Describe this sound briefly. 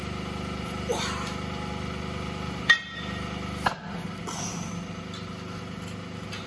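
A few sharp metal knocks and clinks from steel parts of a hydraulic cylinder being handled.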